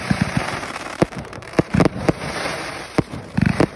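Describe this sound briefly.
A 188-shot firework cake firing in rapid runs: sharp launch pops and bursting shells, with crackling between the shots.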